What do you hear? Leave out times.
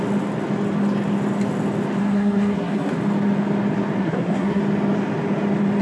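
Steady low hum with a constant background hiss: the room tone of a large indoor exhibition hall, with no engine running.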